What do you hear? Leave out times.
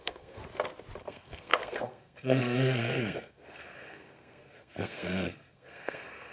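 A child's put-on snoring.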